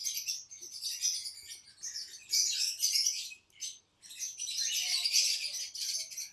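Many caged lovebirds chirping together in a dense, continuous high-pitched chatter, with a brief lull about three and a half seconds in.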